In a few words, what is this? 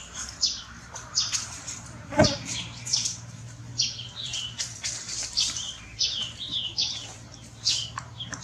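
bird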